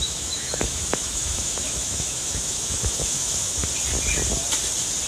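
Outdoor bush ambience: a steady high-pitched insect hiss, with a few faint bird chirps and scattered soft clicks.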